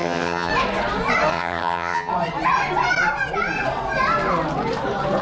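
Several children's voices chattering and calling out over one another, high-pitched and overlapping throughout.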